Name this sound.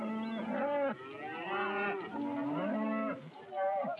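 cattle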